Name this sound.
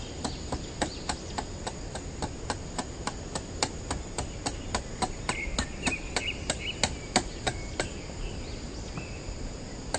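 bamboo tapping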